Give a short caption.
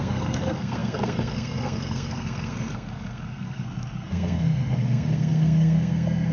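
Diesel engine of a Ford Super Duty pickup running hard under load as it drags a flipped car upright on a tow strap.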